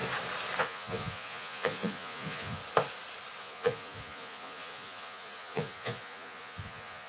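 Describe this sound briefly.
Mushrooms and chopped vegetables sizzling as they fry in a pan, with a steady hiss. A wooden spatula and a spoon knock and scrape against the pan now and then.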